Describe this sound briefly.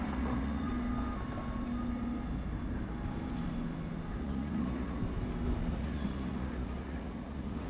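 Wind rushing over the microphone of a camera riding on a moving bicycle, mixed with city traffic noise.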